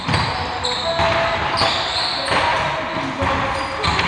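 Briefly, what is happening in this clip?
Basketball game play on a gym floor: the ball bouncing with several low thumps, among short high squeaks.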